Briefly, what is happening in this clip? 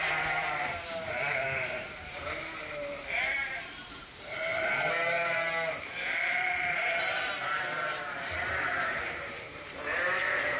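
A flock of sheep and lambs bleating, many wavering calls overlapping one after another, starting after a brief silence.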